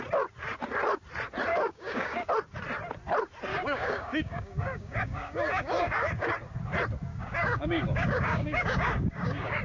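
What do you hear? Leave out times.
A dog barking in rapid, repeated bursts during attack training, set off by the command to attack.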